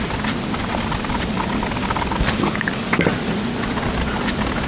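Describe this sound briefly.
Pen nib scratching faintly on paper as words are handwritten.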